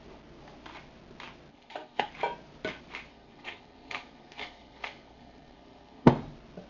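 A glass shaker with a metal top shaken over a dinner plate, a run of short rattles about twice a second. A little past six seconds in it is set down on the wooden table with a single loud knock.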